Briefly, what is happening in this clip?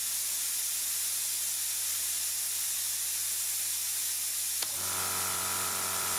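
Compressed-air blow gun blasting at maximum pressure: a continuous loud hiss over a low hum.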